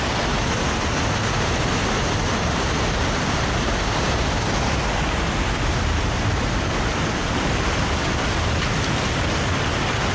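A waterfall's steady rush of falling water.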